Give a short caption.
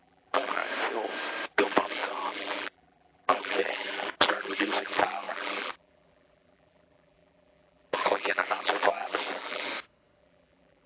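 Aircraft radio transmissions heard over the headset intercom: three bursts of thin, band-limited voice traffic that switch on and off abruptly. Between them a faint steady engine drone comes through the intercom, its pitch stepping down as power is reduced to slow the plane.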